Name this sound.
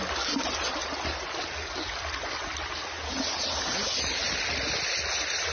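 stream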